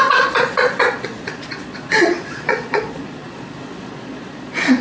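A person laughing softly in short, breathy bursts. It is strongest in the first second, then comes in a few brief spurts with quiet stretches between.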